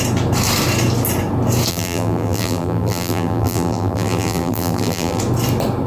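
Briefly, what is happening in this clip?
A cockatoo biting and crunching a piece of corn held in its foot.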